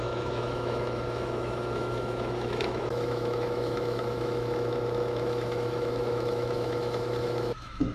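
Benchtop drill press motor running steadily, spinning a brass temperature-sensor fitting in its chuck while a file and abrasive are held against it to turn down its diameter, with a steady hum and a rough scraping hiss. The motor cuts off about seven and a half seconds in.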